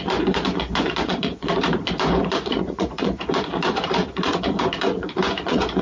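Film developing tank being agitated by twisting the rotator in its lid: the film spool and spindle clank and click around inside the tank in a rapid, irregular run of small clicks, several a second. The tank is filled with water for the film's pre-soak.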